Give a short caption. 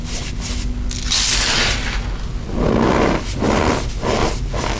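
Hands crushing and squeezing cornstarch blocks topped with baking soda, the packed powder crunching and squeaking as it is compressed and crumbled. The sound comes in irregular handfuls.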